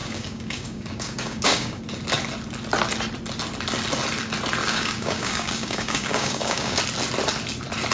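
Thin plastic wrapper crinkling on and off as a small wrapped toy piece is unwrapped by hand.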